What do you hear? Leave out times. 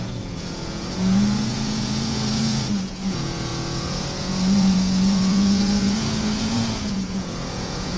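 Rally car's engine heard from inside the cabin.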